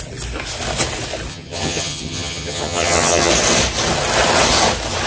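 Paper napkin rustling and crinkling as it is unfolded, growing louder about three seconds in.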